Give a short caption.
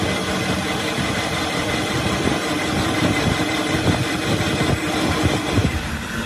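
Cup grinding wheel resurfacing the face of a truck flywheel turning on a lathe: steady machine running with the grind of abrasive on steel.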